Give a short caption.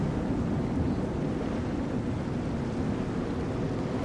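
Steady rush of waves and churning water with wind on the microphone, under the low rumble of a motor boat running fast through the inlet.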